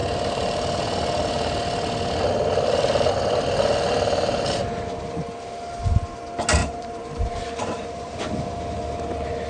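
Steel turning tool scraping and cutting the centre of a wooden bowl spinning on a running wood lathe: a steady hiss over the lathe's hum that stops about four and a half seconds in as the tool lifts off. The lathe keeps humming after that, with a few sharp knocks as tools are handled.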